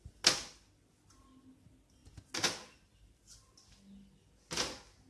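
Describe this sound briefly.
Plastic net cups with seedlings being set into the holes of a PVC hydroponic growing channel.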